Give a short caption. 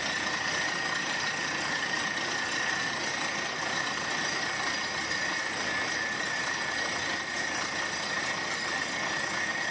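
Truck-mounted borewell drilling rig running steadily as it drills, with a steady high-pitched whine over the loud, even machine noise.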